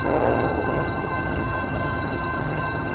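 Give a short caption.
Night insects, crickets or katydids, chirping in steady rhythmic pulses.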